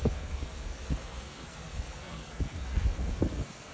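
Storm wind buffeting the phone microphone in uneven gusts: a low rumble with several short pops.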